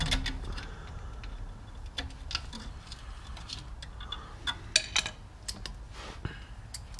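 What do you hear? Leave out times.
Irregular metallic clicks and taps, some in quick clusters, as a hook pick and needle-nose pliers work the parking brake cable end and lever at a car's rear brake.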